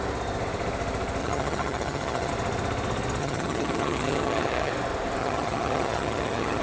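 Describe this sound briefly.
Gas engine of a 1999 Club Car DS golf cart running steadily, back in working order after a carburetor cleaning and new fuel filters cured a crank-no-start. Its governor is cranked to the maximum, so the engine runs up to its rev limit.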